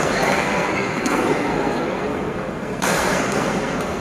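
Badminton rackets striking a shuttlecock in a doubles rally: four sharp hits about a second and a half apart, each echoing in the large hall.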